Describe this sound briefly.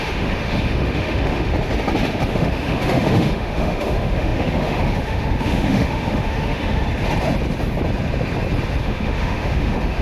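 Running noise of an Indian Railways train heard from inside the coach at an open barred window: a steady loud rumble and clatter of wheels on rail, with a faint steady high whine.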